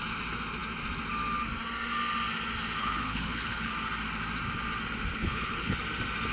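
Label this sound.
bulldozer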